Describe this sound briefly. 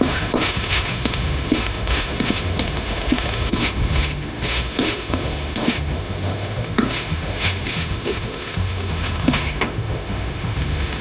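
Wooden spatula stirring and scraping crumbly minced pork around a stainless steel wok, with frying sizzle and scattered scrapes and taps.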